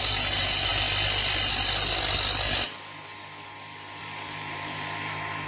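A steel bolt head spun in a cordless drill is ground against a bench grinder wheel, which turns the hex head into a round sleeve. There is a loud, steady grinding hiss over the grinder's motor hum. About three seconds in it stops suddenly as the part is lifted off, and the grinder runs on more quietly.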